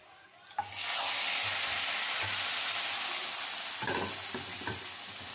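Hot tempering oil (tadka) with garlic, cumin and curry leaves poured into a pot of yogurt-and-gram-flour kadhi: a loud sizzle bursts out about half a second in and slowly dies down. Two sharp clinks come about midway and near the end.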